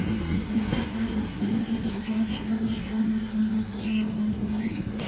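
Small birds chirping in short, quick calls over a steady low mechanical hum that cuts off suddenly at the end.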